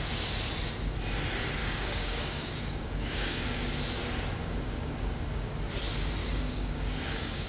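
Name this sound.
spray gun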